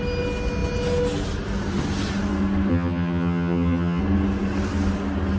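Elevator car button pressed, answered by a steady beep lasting about a second. About one and a half seconds in, a steady low hum from the hydraulic elevator starts and runs on over a low rumble.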